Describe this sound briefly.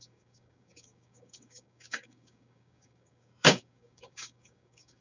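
Trading cards in plastic sleeves and rigid toploaders being handled and shuffled: scattered light clicks and taps.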